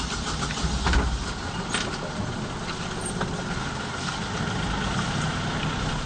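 Sailing yacht's inboard engine running with a steady low rumble, with a louder thump about half a second in and a click about one and a half seconds in.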